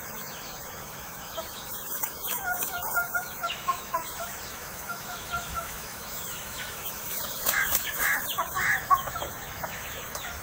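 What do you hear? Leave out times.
Aseel rooster crowing loudly.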